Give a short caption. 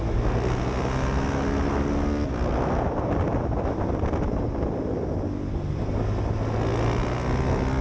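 Motorcycle engine heard on board while riding, its pitch climbing and dropping back again and again as the rider accelerates, shifts and rolls off, over steady wind noise.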